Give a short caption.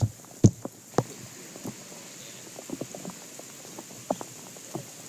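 Rain falling, with heavy drops striking close to the microphone.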